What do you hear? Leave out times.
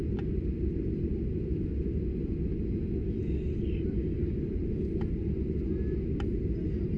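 Steady low rumble inside the cabin of a Boeing 737-800 as it taxis, from its CFM56 engines at taxi power and the wheels rolling on the taxiway, with a few faint clicks.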